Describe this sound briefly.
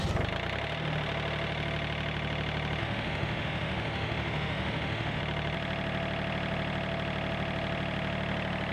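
The diesel engine of a Wood-Mizer LT40 Wide portable sawmill starting up and settling into a steady run.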